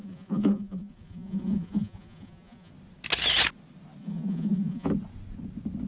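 A small bass being landed beside a kayak: a couple of knocks against the boat and a short burst of splashing about halfway through.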